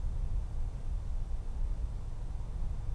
Dorridge, West Midlands, UK - Garden 12
3 minute recording of my back garden recorded on a Yamaha Pocketrak